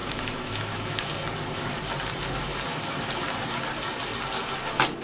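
A hand creaming vegetable shortening and sugar in a glass bowl: a steady rubbing and squishing against the glass with many small crackles. A single sharp click about four and a half seconds in.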